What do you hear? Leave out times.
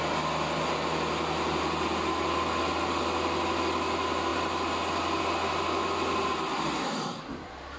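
Vehicle inspection roller tester running with the car's front wheels turning on its rollers.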